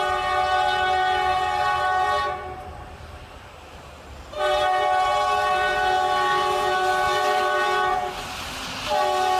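The multi-chime air horn of a CSX EMD SD70MAC locomotive sounding a chord of several notes in long blasts. One blast ends about two and a half seconds in, a second runs for about three and a half seconds, and a third starts just before the end, a pattern for a grade crossing.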